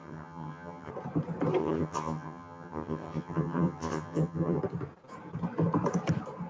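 Typing on a computer keyboard: irregular runs of quick key clicks that cut off abruptly near the end.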